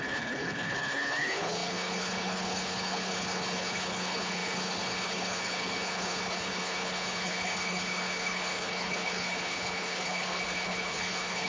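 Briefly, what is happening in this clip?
Light aircraft engine running steadily in flight, with wind noise.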